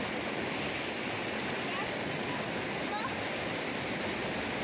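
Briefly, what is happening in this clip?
Steady rushing of a fast-flowing river.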